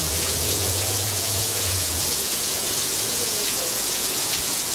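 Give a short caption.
Torrential rain pelting a street and pavement, a steady dense hiss.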